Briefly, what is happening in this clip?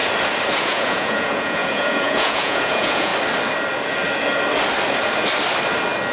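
Freight train of auto rack cars rolling past close by: a steady, loud rush of steel wheels on rail with thin, steady high tones held over it and scattered clacks from wheels over the rail joints.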